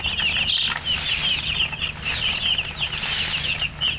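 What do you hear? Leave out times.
A crowd of domestic chicken chicks peeping continuously, many short high-pitched chirps overlapping one another.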